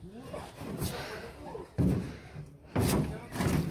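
A wooden crate full of seed potatoes being loaded onto a pickup truck bed: two thumps about a second apart, the first the louder.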